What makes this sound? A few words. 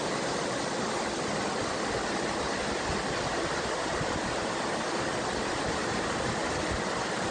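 stream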